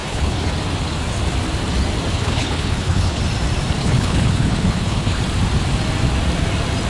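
Wind buffeting the microphone: a steady hiss with a deep, uneven low rumble.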